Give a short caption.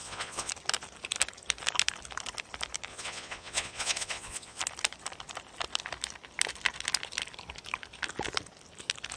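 Dog eating dry kibble from a plate right beside a microphone: a dense, irregular run of crunches and chewing clicks.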